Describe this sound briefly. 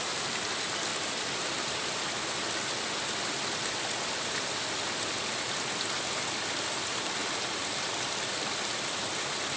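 Floodwater rushing steadily over a submerged road and across rocks.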